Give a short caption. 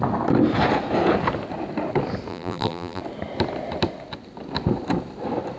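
Cardboard box and clear plastic packaging of a trading-card collection box being opened and handled: irregular rustling and crackling of plastic in bursts.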